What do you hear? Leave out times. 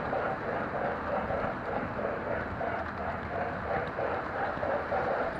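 Model train running along its track, heard from a car riding just behind the Pennsylvania steam locomotive's tender.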